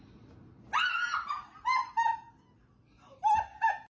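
A woman's startled scream from a jump scare: a sudden high-pitched shriek about a second in, falling in pitch, followed by shorter shrieking cries.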